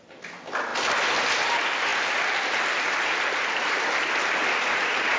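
A crowd applauding: a few claps, then full applause from about half a second in that holds steady and loud.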